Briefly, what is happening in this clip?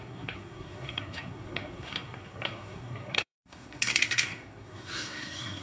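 Peanuts clicking against a ceramic plate as a hand mixes them with chopped onion and chili powder.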